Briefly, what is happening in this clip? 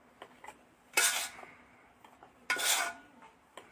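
Metal spoon clinking and scraping against a steel bowl and a glass bottle as mushroom powder is spooned into the bottle.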